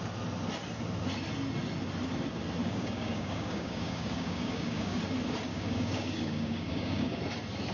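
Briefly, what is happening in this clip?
Diesel freight locomotive passing close by.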